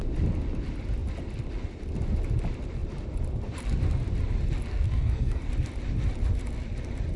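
Wind buffeting the microphone: a low, uneven rumble that rises and falls in gusts.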